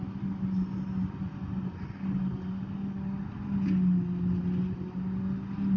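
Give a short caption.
Claas Jaguar 880 self-propelled forage harvester and John Deere 6175R tractor running side by side while the harvester chops grass silage into the trailer. The sound is a steady heavy engine drone with a low hum that wavers slightly in pitch.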